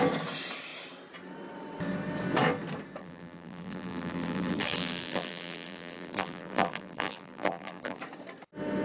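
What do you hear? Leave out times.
Backhoe engine running under hydraulic load while its bucket crushes 5-gallon metal cans, with repeated sharp metallic crunches and clanks as the cans fold flat.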